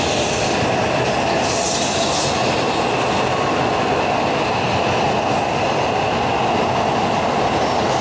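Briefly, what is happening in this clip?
N700A Shinkansen train running past on slab track: a loud, steady rumble of wheels with a held whine.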